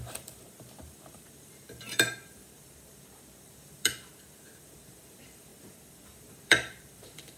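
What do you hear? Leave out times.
Metal spoons clinking and scraping on a ceramic dinner plate as ice cream is spooned onto it, with other tableware being handled, in scattered irregular clatters.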